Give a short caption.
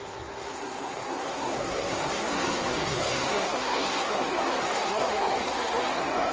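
A pair of English Electric Class 50 diesel locomotives passing through at speed with their train.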